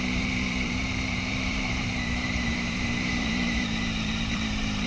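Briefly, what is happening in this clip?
Adventure motorcycle engine running while riding on a gravel track, its note wavering with the throttle, with scattered sharp clicks.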